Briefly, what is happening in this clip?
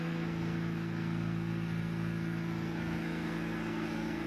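Large multi-cylinder marine diesel engine running steadily in a tugboat's engine room: a loud, unbroken engine drone made of several steady low pitches.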